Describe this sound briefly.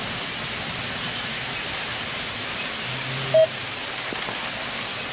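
Steady heavy rain with rolling thunder.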